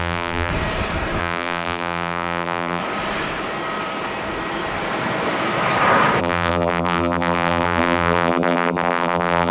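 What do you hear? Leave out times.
Boeing 787 airliner landing: its jet engines whine steadily on approach while gusty wind rumbles on the microphone.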